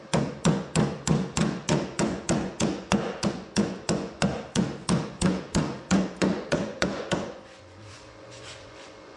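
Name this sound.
body hammer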